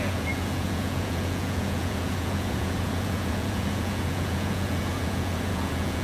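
Diesel train engine idling at a standstill: a steady low hum.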